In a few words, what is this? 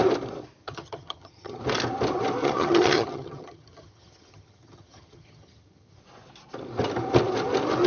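sewing machine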